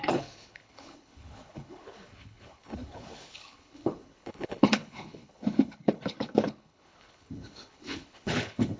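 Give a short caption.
Irregular knocks, clunks and rustling as tools and wooden pieces are picked up and set down on a wooden workbench.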